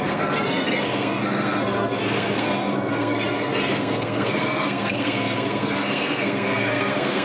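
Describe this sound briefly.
Sardine seiner's engine and deck gear running with a steady hum while the seine net is hauled aboard, under a constant mass of high squeaking and squealing.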